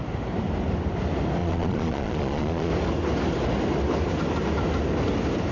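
Elevated J-line subway train running on the steel el structure overhead; it grows louder over the first second, then holds loud and steady.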